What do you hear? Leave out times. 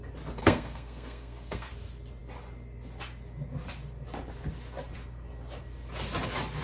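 Large corrugated cardboard box being opened by hand: flaps scraping, rubbing and flexing.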